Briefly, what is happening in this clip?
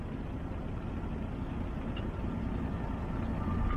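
Alstom Citadis 405 tram approaching, its running noise growing steadily louder.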